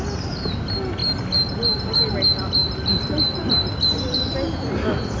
Kingston upon Thames, Canbury Gardens - Canbury Gardens
Sony PCM D100. Canbury gardens at noon. Lot of people walking, trains passing, plains and dogs - usual elements of London soundscape. Tiny amount of EQ added to cut the wind noise.
Kingston upon Thames, UK